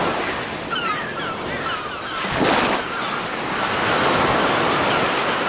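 Sea waves breaking and washing over a rocky, pebbly shore, with a louder surge of surf about two and a half seconds in.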